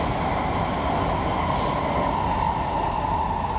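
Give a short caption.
SMRT C151B metro train running at speed, heard from inside the car.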